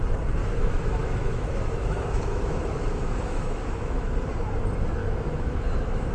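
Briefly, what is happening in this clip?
Suzuki Every Wagon (DA64W) kei van driving slowly: a steady low rumble of engine and tyre noise.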